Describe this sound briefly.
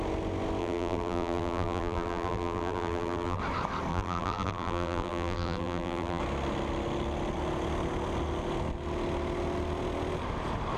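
Racing go-kart engine heard from the driver's seat at full race pace, its pitch rising and falling in long sweeps with the throttle as the kart laps the track, over a steady low rumble.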